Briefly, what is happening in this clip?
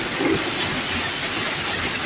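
Heavy rain pouring off the edge of a corrugated roof in a dense curtain of water, a steady even rushing hiss.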